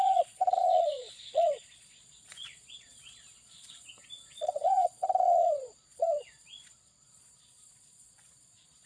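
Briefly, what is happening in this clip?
Spotted dove cooing.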